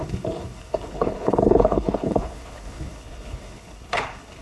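Egg frying in a nonstick pan, crackling and bubbling, with the densest crackle about one and a half seconds in and a single sharp click near the end.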